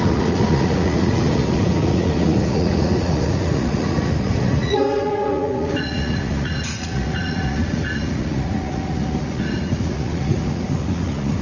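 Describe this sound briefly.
Passenger train hauled by a KAI diesel locomotive rolling slowly past on the rails, held to about 20 km/h by a track-work speed restriction, with a steady rumble of engine and wheels.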